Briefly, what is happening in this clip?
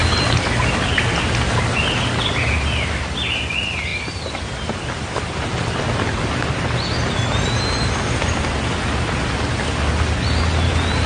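Steady rain falling.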